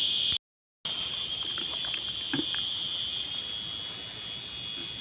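Insects chirring in a steady, high, even drone, broken once by half a second of total silence about half a second in.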